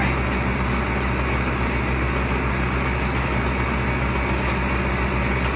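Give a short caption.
Amana packaged window air conditioner running steadily: a low, even hum under a constant rush of air from the unit.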